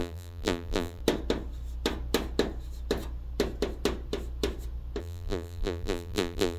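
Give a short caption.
Chalk writing on a chalkboard.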